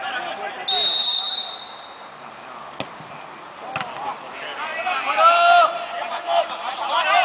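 Referee's whistle blown once, short and shrill, signalling the free kick. About two seconds later the ball is struck with a sharp thud, and a second thud follows a second after. Players shout before and after the kick.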